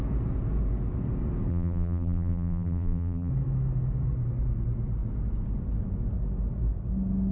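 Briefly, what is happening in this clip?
VW Golf 7 GTI TCR's turbocharged four-cylinder engine under hard acceleration on track, over steady road and tyre rumble.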